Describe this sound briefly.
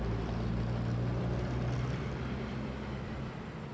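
Street traffic.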